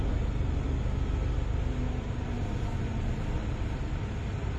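MTR Island Line M-Train electric multiple unit running through the tunnel, heard from inside the car. Its wheels and motors make a steady rumble.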